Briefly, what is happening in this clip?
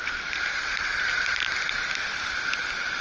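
Heavy rain with a steady rush of running water, and irregular sharp ticks of raindrops striking the camera.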